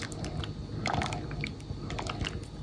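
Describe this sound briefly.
Silicone spatula scraping and tapping against a pan while stirring heating milk: irregular sharp clicks over a faint low hum.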